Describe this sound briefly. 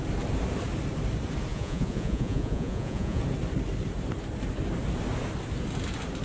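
Wind buffeting the microphone and water rushing against the hull of a sailboat under sail in choppy seas.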